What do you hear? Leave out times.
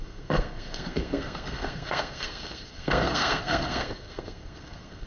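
Paper instruction booklets being handled, shuffled and set down on a wooden surface.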